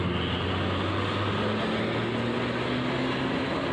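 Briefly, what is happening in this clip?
Loud, steady rush of road and wind noise from traffic following close behind a bus.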